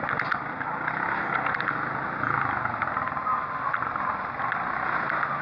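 Scattered sharp cracks of firecrackers going off at irregular intervals over a steady hum of street noise.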